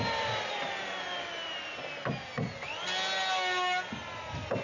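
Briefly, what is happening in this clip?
Handheld electric planer shaving wood.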